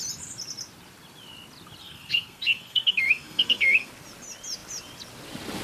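Birds singing and chirping: a run of short, high whistled notes, several of them swooping downward, loudest in the middle. Near the end a soft rustling noise builds up.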